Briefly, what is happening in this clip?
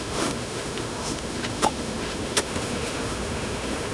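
Mouth and finger sounds of someone eating canned fermented herring (surströmming) by hand.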